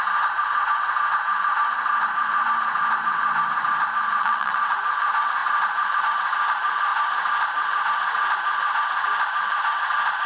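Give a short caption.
HO-scale Bachmann S2 switcher model locomotive running along the track: its flywheel-driven electric motor and gears whir with a steady high whine, over a light rattle of wheels on the rails.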